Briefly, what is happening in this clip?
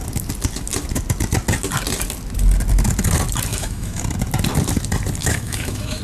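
A knife cutting and carving a bar of very dry, hard soap close to the microphone.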